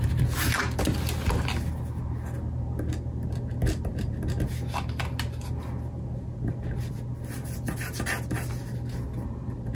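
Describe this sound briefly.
Pen writing on paper: faint scratching strokes.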